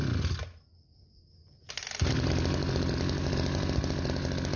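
Kioritz GE3400 brush cutter's 34 cc two-stroke engine running, then switched off about half a second in and winding down to silence. About two seconds in it is pull-started again, catches at once and runs steadily.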